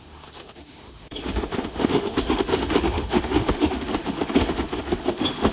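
Rented tourist cart rattling and clattering over stone paving, a fast irregular jolting that starts about a second in after a quiet moment.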